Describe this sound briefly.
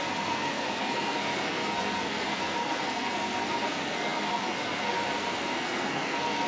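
Steady, even hiss like static.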